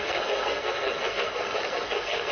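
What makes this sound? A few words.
model train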